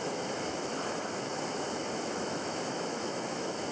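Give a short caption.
Steady rushing of stream water, an even, unbroken noise.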